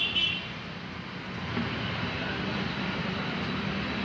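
Steady street traffic noise, with a brief ringing clink of stacked steel tumblers being handled right at the start.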